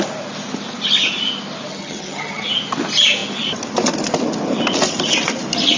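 Wood fire crackling in a cement chula, with sharp pops coming thicker from about four seconds in. Birds chirp briefly now and then.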